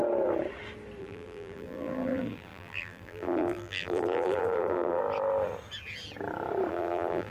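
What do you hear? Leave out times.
A colony of sea lions calling from the rocks.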